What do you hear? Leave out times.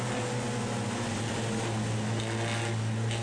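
A Dodge Neon race car's four-cylinder engine heard from inside the cabin, its pitch climbing and falling again several times as the driver gets on and off the throttle. A steady hiss of rain and tyre spray runs beneath it.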